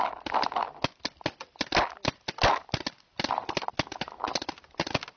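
Several paintball markers firing test shots down the field: a rapid, irregular run of sharp pops from more than one marker at once, with short gaps between volleys.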